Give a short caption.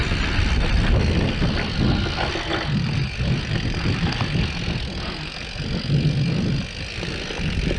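Mountain bike rolling over a rough dirt trail.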